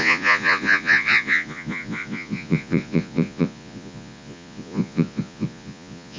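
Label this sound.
laughter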